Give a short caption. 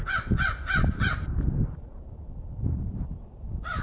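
A bird calling.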